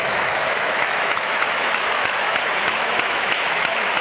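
Audience applauding steadily, a dense patter of hand claps with sharp individual claps standing out.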